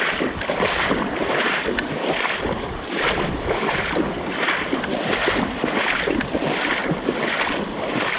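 Wading through shallow seawater: a swish of water about twice a second with each stride, over a low rumble of wind on the microphone. The sound cuts off abruptly near the end.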